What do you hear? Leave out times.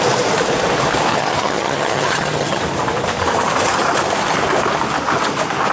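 A 7¼-inch-gauge miniature steam train running past, its wheels clattering on the track.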